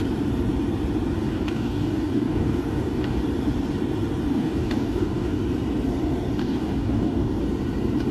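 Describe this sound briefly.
Gulab jamun deep-frying in hot oil in an iron kadhai, a steady sizzle and bubble.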